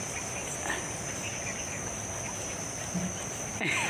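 Insects chirring steadily at one high pitch in the background. Near the end comes a short, loud vocal exclamation that falls sharply in pitch.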